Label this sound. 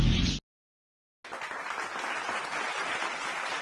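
applause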